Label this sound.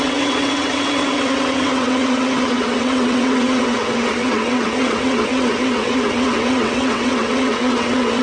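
blender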